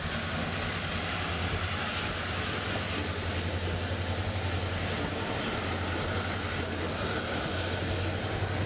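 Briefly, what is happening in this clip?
WDP-4D diesel locomotive and its passenger coaches pulling away: a steady low engine rumble with rolling wheel noise, and a high whine that slowly rises in pitch as the train gathers speed.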